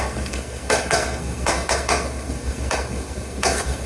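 Chalk striking and scraping against a chalkboard as short lines and small shapes are drawn: a series of short, sharp taps, often in quick pairs.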